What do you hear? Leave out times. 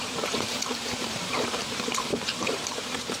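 Close-miked eating: biting and chewing raw green bell pepper and other fresh foods, a dense, uneven run of crisp crunches and clicks.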